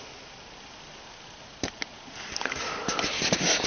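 A Pringles can being turned in the hand close to the microphone. It is quiet at first, then two small clicks come about two seconds in, followed by a run of light scraping and rustling of fingers on the can.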